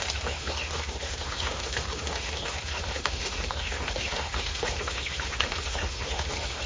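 A thin stream of water from a hose pouring steadily into a pond, trickling and splashing on the surface.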